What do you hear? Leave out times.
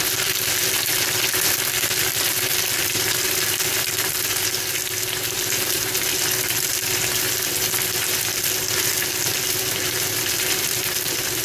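Satay chicken and beef sizzling on a hot cast-iron sizzler platter with a steady hiss.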